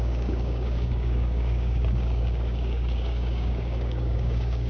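Sportfishing boat's engine or machinery giving a steady low drone, with an even rush of wind and sea noise on deck.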